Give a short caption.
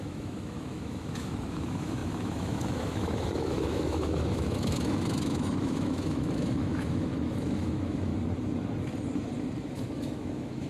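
Urban street traffic noise with a vehicle passing.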